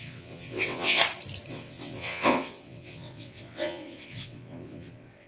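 Boiled potatoes being mashed by hand in a large steel bowl: soft squishing, with a few sharp clinks and knocks against the metal bowl.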